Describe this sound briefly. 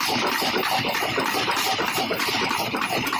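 Pneumatic forging hammer running, its ram striking a red-hot steel ring on a mandrel in a dense, continuous run of blows.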